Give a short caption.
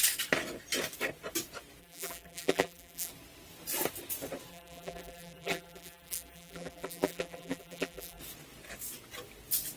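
Handling noises on a workbench: balsa wood sheets and small glue bottles picked up, tapped and set down, with irregular light clicks, knocks and scrapes.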